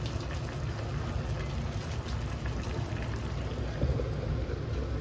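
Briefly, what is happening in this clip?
Eggplant and tofu in coconut-milk sauce simmering in a stainless saucepan: a steady bubbling with small crackling pops.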